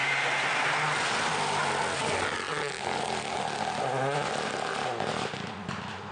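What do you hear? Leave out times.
Rally car engines revving hard as the cars race past on a tarmac stage, the pitch falling and climbing again and again with braking and gear changes.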